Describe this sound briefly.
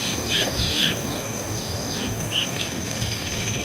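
Countryside insects singing.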